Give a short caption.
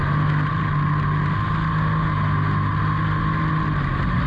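Pro truck's race engine running hard under racing load, heard from inside the cab.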